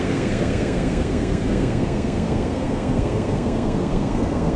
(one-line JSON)
{"title": "坂里沙灘, Beigan Township - sound of the waves", "date": "2014-10-13 13:14:00", "description": "Sound of the waves, In the beach, Windy\nZoom H6 XY", "latitude": "26.22", "longitude": "119.98", "altitude": "7", "timezone": "Asia/Taipei"}